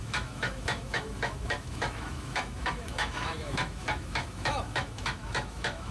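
Fish katakat being made: metal chopping blades striking a large iron griddle in a steady clatter of about three to four strikes a second as the fish is chopped and mixed.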